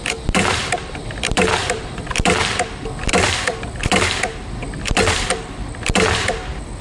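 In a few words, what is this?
BB pistol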